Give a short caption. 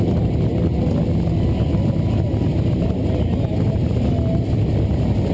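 Cruiser motorcycle engines idling and creeping along in slow, stop-and-go traffic, the nearest bike, the one carrying the camera, the loudest: a loud, steady, low pulsing engine sound.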